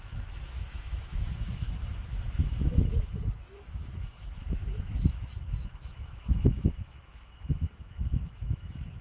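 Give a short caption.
Wind buffeting the microphone in uneven gusts. Above it, a faint, thin high whine that comes and goes: the distant electric motor and propeller of a small RC float plane in flight.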